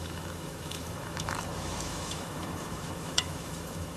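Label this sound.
wood fire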